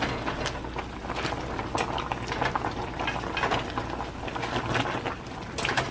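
Goat meat and chicken bubbling in a metal pot of broth while a wooden spoon stirs them, with many small knocks and scrapes against the pot.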